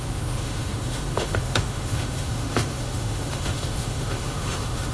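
Knife chopping boiled pork on a plastic cutting board: irregular sharp knocks of the blade on the board over a steady background hiss.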